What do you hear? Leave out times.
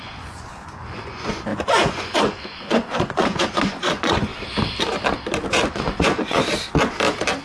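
Motorcycle seat being pressed and knocked down by hand into its mounts.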